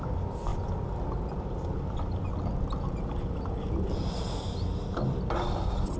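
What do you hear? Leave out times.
A steady low rumble on a fishing boat.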